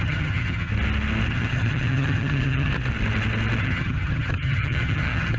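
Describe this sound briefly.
Superkart's two-stroke engine running at speed through a lap, its revs climbing and dropping several times between straights and corners, with the engine still being run in. Steady wind rush on the microphone underneath.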